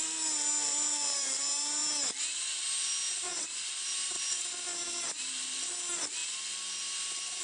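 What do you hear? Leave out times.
A 4.5-inch angle grinder's disc cutting through a seized steel tie rod.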